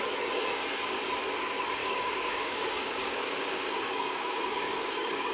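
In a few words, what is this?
hair dryer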